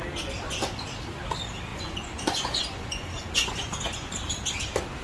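Tennis rally on a hard court: a few sharp pops of racket strings striking the ball, a second or more apart, with short high chirps over a steady outdoor background.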